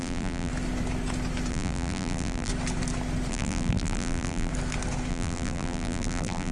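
American bison hooves clopping on the road shoulder as it walks, a few scattered irregular steps, over a steady low hum.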